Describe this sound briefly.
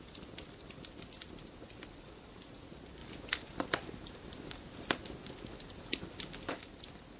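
Fireplace fire crackling: irregular sharp snaps and pops over a soft steady hiss, with a few louder pops scattered through.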